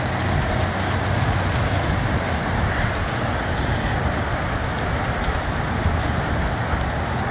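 Rain falling in gusty wind: a steady hiss with scattered drop ticks over an uneven low rumble of wind buffeting the microphone.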